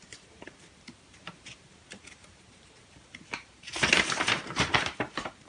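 Hands handling card boxes and packaging: scattered faint clicks and taps, then a denser flurry of clicks and rustling about four seconds in.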